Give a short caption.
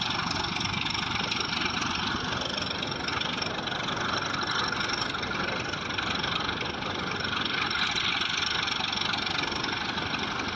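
ChME3 shunting diesel locomotive's six-cylinder engine working hard as the pusher at the rear of a freight train, together with the wagons rolling over the rails on a curve.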